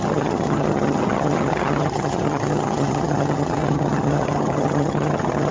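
Motorcycle running steadily while riding along a road, with wind rushing over the microphone.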